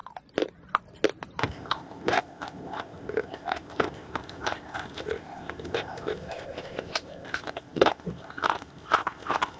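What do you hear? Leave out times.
Close-miked biting and chewing of broken baked-clay pot shards: an irregular run of sharp crunches and crackles throughout.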